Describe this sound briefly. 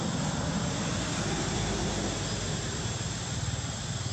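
Steady high-pitched insect drone of the outdoor background.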